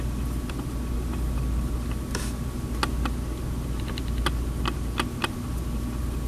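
Small, sharp clicks of glass seed beads knocking against each other and a steel crochet hook as beaded crochet stitches are worked, scattered and irregular, with a quick run of tiny clicks about three and a half seconds in. A low steady hum sits underneath.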